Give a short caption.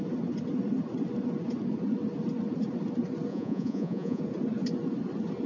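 Steady cabin noise inside an Airbus A320 in flight: the even, low rumble of engine and airflow noise heard through the fuselage, with a faint steady hum above it.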